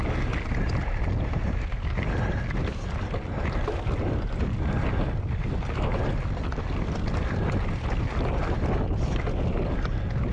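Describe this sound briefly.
Wind noise on the microphone over a mountain bike rolling down a rough trail: a constant rumble of tyres and frame with many sharp knocks and rattles from bumps.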